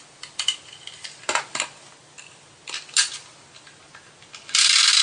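Tape-runner adhesive (SNAIL) being rolled onto cardstock: a run of small clicks and short scratchy strokes, then one longer, louder rasp as a strip of adhesive is laid down near the end. Paper is handled and pressed in between.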